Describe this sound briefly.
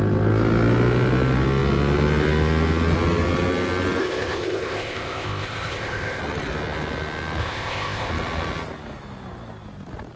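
Yamaha R15's single-cylinder engine through an aftermarket silencer, ridden at speed with the pitch rising and falling through throttle and gear changes.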